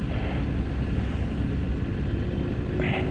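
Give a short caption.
Suzuki Skydrive Sport scooter's engine running at low speed amid idling traffic, a steady low rumble with some wind noise on the microphone.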